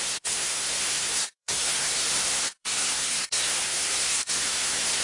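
Television static: a steady white-noise hiss, cut by brief dropouts about once a second.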